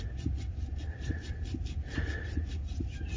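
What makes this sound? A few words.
steering shaft joint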